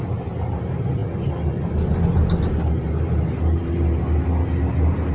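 Steady low rumble of a moving cable-car gondola cabin in motion, heard from inside.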